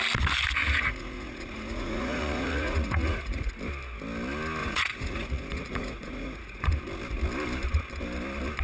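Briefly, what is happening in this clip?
Dirt bike engine running, its revs rising and falling constantly over rough rocky trail.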